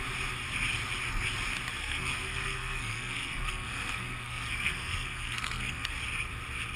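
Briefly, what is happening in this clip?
Snowmobile running as it rides down a snowy slope, with a steady hiss of snow and wind over the engine, getting gradually quieter.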